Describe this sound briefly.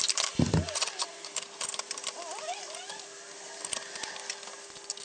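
Metal clicks, knocks and light rattles of an alternator stator being seated in its housing on a steel workbench, with a ratchet and hex-bit socket handled and turned on its screws.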